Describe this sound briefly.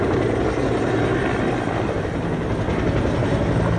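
Firefighting helicopter flying with a bucket on a longline: loud, continuous rotor chop and engine noise.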